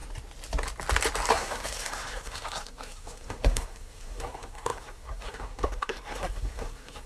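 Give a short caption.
Foil trading-card packs crinkling and rustling as they are lifted out of an opened cardboard hobby box and stacked, with scattered light taps.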